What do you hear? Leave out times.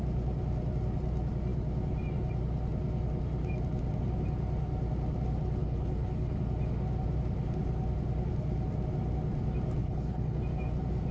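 Semi truck cruising at highway speed, heard inside the cab: a steady engine drone with a few constant tones over tyre and road noise.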